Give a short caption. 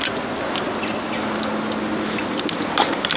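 Scattered light clicks and knocks from debris and belongings being handled and moved, over a faint steady background hiss.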